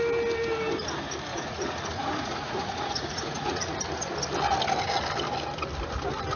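Garden-scale model steam locomotive sounding its whistle, one steady note that stops about half a second in. The train then runs on the track with an even noisy clatter of small clicks.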